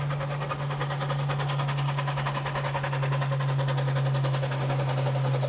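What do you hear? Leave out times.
Three-cylinder Bulleid unrebuilt Battle of Britain Pacific steam locomotive working hard with a freight train as it approaches. Its exhaust and running noise grow steadily louder.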